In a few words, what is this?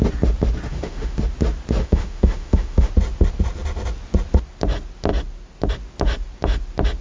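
colored pencil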